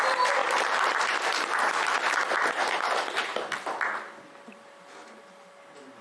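Audience applauding, a dense patter of clapping that stops about three and a half seconds in, leaving quiet room tone with a faint steady hum.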